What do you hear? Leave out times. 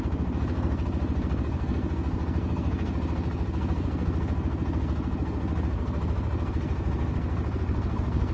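Boat engine running steadily, a loud, even low drone.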